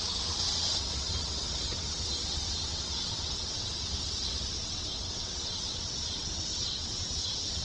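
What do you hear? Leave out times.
Evening chorus of insects, a steady high-pitched pulsing buzz, with a low hum underneath.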